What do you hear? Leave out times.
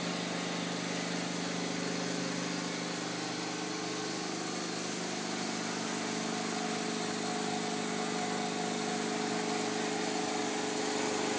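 Vertical-tank electric air compressor running steadily.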